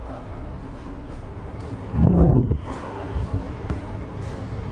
One of a series of sound walks through Qatar's ubiquitous shopping malls